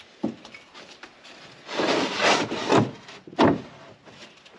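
Thick plastic storage bin being handled and slid into place: a knock about half a second in, a second of scraping and rubbing, then two more knocks, one near the end.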